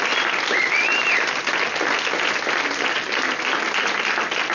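Audience and performers applauding: dense, steady clapping from many hands.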